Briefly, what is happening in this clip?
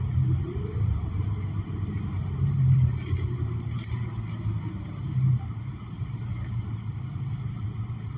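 Interior of a 2014 New Flyer XN40 natural-gas city bus on the move: a steady low drone from its Cummins Westport L9N engine and the road.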